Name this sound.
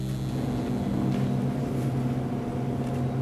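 electrical hum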